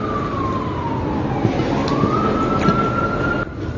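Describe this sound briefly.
A siren wailing.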